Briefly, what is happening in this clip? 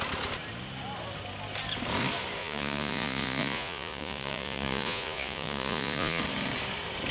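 Enduro dirt bike engines revving up and down repeatedly as riders climb over rocks, mixed with spectators' voices and shouts.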